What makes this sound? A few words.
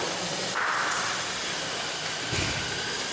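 robot costume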